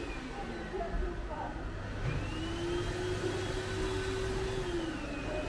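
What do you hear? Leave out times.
Wall-mounted Starmix hair dryer blowing air steadily.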